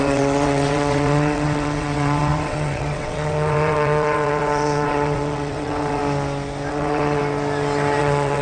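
Single-engine aerobatic propeller plane's piston engine and propeller droning steadily through a smoke-trailing manoeuvre. The pitch rises slightly midway and then eases back, and the sound dips briefly near the end.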